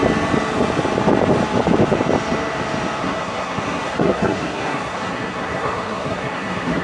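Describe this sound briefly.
CAT 320D hydraulic excavator working, its diesel engine and hydraulics droning steadily with a faint whine. Louder, rougher spells come and go as the bucket digs and loads soil.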